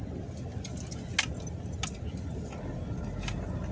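Steady low rumble of a car driving slowly over a rough, patched street, heard from inside the cabin, with a few sharp clicks and rattles from inside the car.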